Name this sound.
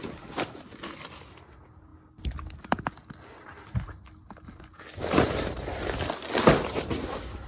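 packaging rustle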